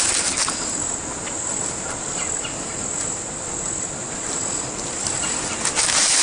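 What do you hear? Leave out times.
An insect sings steadily as one continuous high-pitched whine.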